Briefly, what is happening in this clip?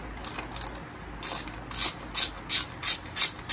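Ratchet wrench clicking while fitting the S&S air cleaner on a Super E carburetor. There are a few scattered clicks early.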